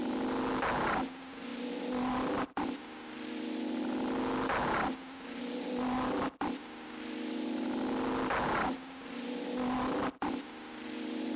Soundscapes > Other
Tense anxious loop.
anxious, background-sound